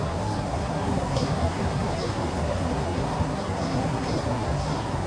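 Outdoor ambience: a steady low background rumble with small birds chirping briefly every second or so.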